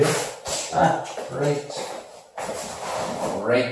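A man's voice making wordless sounds in several short phrases.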